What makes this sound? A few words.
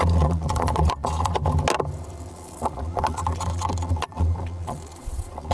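impact wrench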